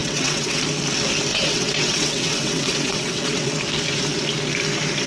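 Sliced red onions sizzling in oil in a frying pan on a slow fry, stirred with a wooden spatula: a steady crackle with small pops, and two sharp clicks about one and a half seconds in.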